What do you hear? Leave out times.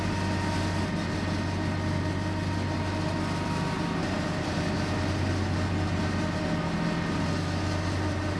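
John Deere 3025e compact tractor's three-cylinder diesel running steadily under load, driving an 8-foot rear finish mower off the PTO as it cuts long grass.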